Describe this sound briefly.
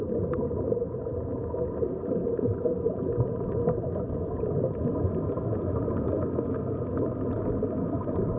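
Muffled underwater noise picked up by a camera below the surface: a steady, dense rumble of water with a faint steady hum.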